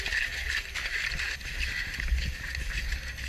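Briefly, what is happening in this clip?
Horse galloping, heard from a camera mounted on the rider: thudding hoofbeats and rattling tack under wind buffeting the microphone.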